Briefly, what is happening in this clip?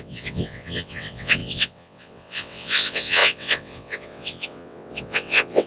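Rusty double-barrel shotgun parts being handled and taken apart on concrete: scattered sharp metal clicks and clinks with a few short scrapes.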